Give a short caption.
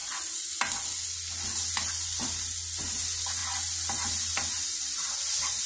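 Scrambled eggs and sausage sizzling in a frying pan while a wooden spoon stirs them, knocking and scraping against the pan again and again.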